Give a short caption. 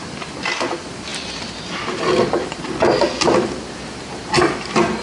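Scattered soft clicks, taps and rustles of a woven bamboo lidded container being handled, its lid and basket knocking lightly against each other and against the black wire stand.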